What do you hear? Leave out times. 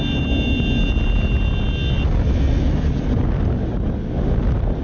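KTM Duke 390's single-cylinder engine heard from on board at speed, with rushing wind.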